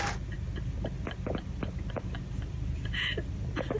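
Low, steady rumble inside a moving car, with a few faint, irregular clicks. A loud rush of noise cuts off just after the start.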